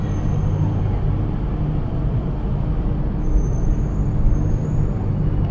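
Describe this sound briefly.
Steady aircraft cabin noise from a Boeing 787-10.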